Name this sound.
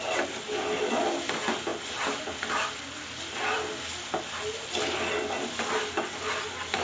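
spatula stirring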